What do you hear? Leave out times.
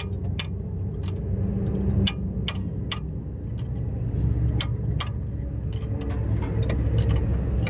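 Sharp, irregular metallic clicks of steel spanners being fitted, turned and repositioned on the nuts of a truck's torque rod, over a steady low rumble.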